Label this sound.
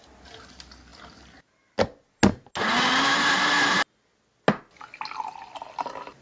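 blender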